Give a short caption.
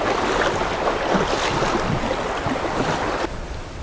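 Creek water swishing and splashing around chest waders as a person wades across a shallow creek, in uneven surges with each stride.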